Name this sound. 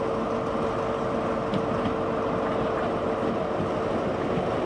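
diesel locomotive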